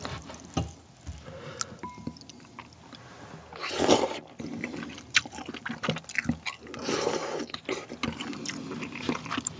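A person slurping and chewing cold spicy naengmyeon noodles dipped in broth, close to the microphone, with wet mouth clicks and smacks throughout. There are two longer slurps, one about four seconds in and one about seven seconds in.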